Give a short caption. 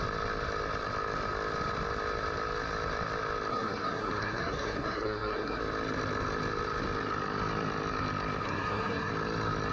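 Motorized bicycle's two-stroke engine, fitted with a speed carburetor, running at a steady high speed under way.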